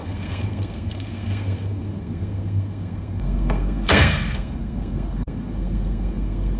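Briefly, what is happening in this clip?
Damp laundry being pulled from a front-loading washing machine's steel drum and moved to a tumble dryer, with scattered clicks and knocks of doors and buttons.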